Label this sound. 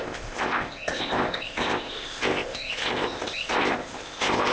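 footsteps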